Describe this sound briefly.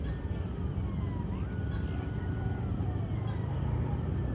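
Open-air evening ambience: a steady low rumble like distant traffic.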